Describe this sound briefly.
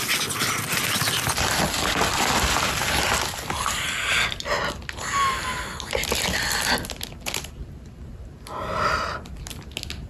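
Plastic courier mailer bag crinkling and tearing as it is ripped open by hand, with dense crackling rustles.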